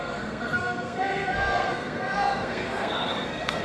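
Indistinct voices of people talking in a large gym, with one sharp knock near the end.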